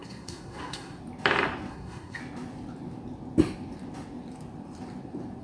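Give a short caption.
Close-up eating sounds of fruit being peeled by hand and eaten: light scattered clicks and mouth sounds.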